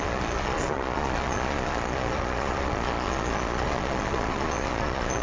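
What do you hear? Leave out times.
Wood-Mizer sawmill and its support machinery running steadily.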